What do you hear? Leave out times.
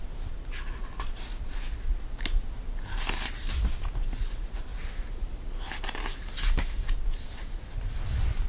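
Pages of a glossy photo book turned one after another by hand: a string of short paper rustles and flaps, with a few light handling clicks.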